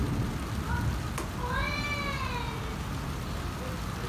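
A cat meowing once, a single drawn-out call that rises and then falls in pitch, with a sharp click just before it, over steady low background noise.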